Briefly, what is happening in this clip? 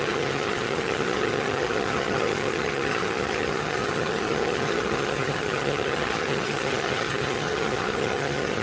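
Water spilling over a small concrete weir into a canal: a steady rushing splash.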